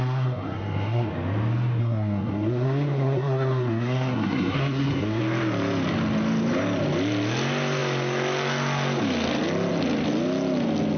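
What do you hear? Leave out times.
Mega truck's engine revving hard as it races across dirt, its pitch rising and falling again and again with each stab of the throttle.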